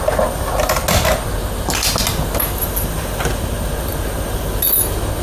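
A few light clicks and taps from objects being handled on a countertop, with a short bright clink about four and a half seconds in.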